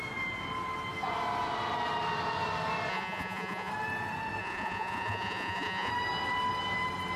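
Emergency siren wailing, its pitch sinking slowly and then rising again. A second, lower siren tone joins at about one and a half seconds in and stops about a second and a half later, over a steady background rumble.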